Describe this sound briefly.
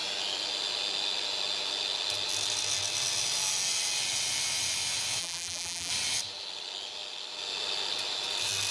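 Angle grinder with a cut-off disc cutting through a steel bolt held in a vise.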